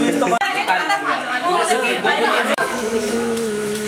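Several people talking over one another: group chatter in a large room.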